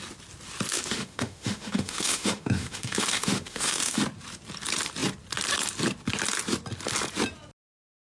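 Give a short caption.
Hands squeezing and kneading slime.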